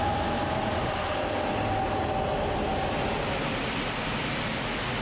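Audi A6 estate running on a chassis dynamometer, its driven wheels spinning the rollers with a steady mechanical rumble. A whine over the rumble fades about two and a half seconds in.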